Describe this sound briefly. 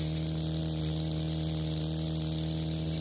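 Stihl KM 131 R KombiEngine's 4-MIX engine running steadily at high speed, driving an FH-KM hedge-trimmer attachment through brush.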